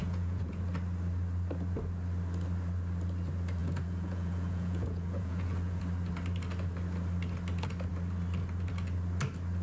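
Computer keyboard typing and mouse clicks, scattered light clicks over a loud, steady low hum. One sharper click comes about nine and a half seconds in, as the form is submitted.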